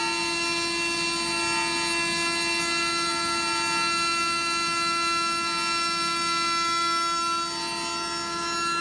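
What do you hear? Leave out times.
CNC router spindle driving a 1/2-inch four-flute roughing ball end mill through plywood: a steady whine made of several held tones over the rasp of cutting.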